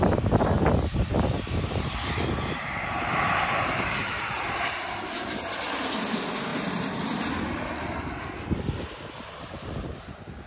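De Havilland Canada Dash 8-400 twin turboprop passing low overhead on its landing approach. Its engine and propeller noise carries a high whine that swells to a peak midway, then fades near the end. The first second or two has low rumbling gusts.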